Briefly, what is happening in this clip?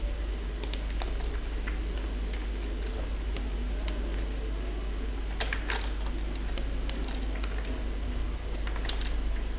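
Computer keyboard keystrokes and mouse clicks, scattered and irregular, over a steady low hum.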